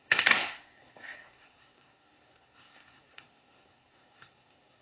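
Paper being handled as a layered card and paper doily are adjusted by hand: a short, loud rustle about half a second in, then faint rustles and small taps.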